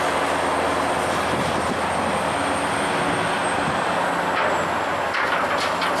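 Caterpillar 345C L UHD excavator's diesel engine running steadily as it swings a loaded bucket. From about four seconds in come several sharp knocks of rubble chunks dropping from the bucket.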